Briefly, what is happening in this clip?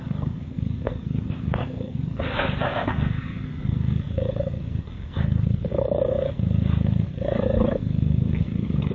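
Mother cat purring faintly and steadily while she licks her newborn kittens, with short high squeaks from the kittens a few times.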